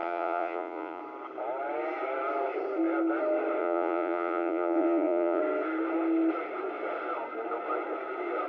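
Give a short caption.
CB radio receiving skip (DX) on channel 28: crackly, narrow-sounding audio over static.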